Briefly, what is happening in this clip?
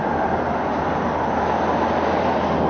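Tracked hydraulic excavator's diesel engine running under load while it digs and moves soil, its sound swelling louder and easing off several times.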